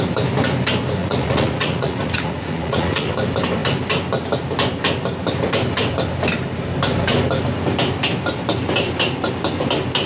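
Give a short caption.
Steel ladle and spatula clanking and scraping rapidly against a wok as rice is stir-fried, over a steady rushing background.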